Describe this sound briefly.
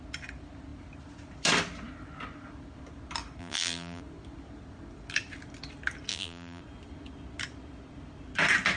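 Scattered clinks and taps of a spoon and a knife against a stainless steel mixing bowl while flour is mixed by hand and eggs are cracked open.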